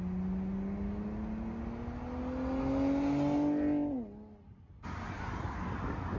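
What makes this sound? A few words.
car exhaust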